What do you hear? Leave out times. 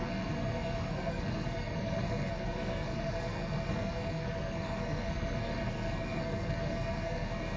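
Steady electrical hum over an even whooshing noise, unchanging throughout, from running electrical equipment.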